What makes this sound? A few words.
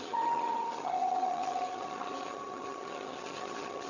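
chime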